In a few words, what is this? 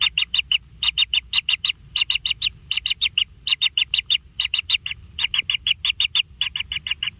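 kingfisher chick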